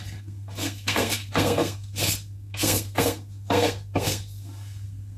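A table knife scraping butter off its wrapper into a saucepan: about six short scrapes at uneven intervals, over a steady low hum.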